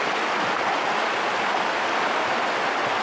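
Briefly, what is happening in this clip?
Mountain stream rushing steadily over a rocky bed in small white-water cascades.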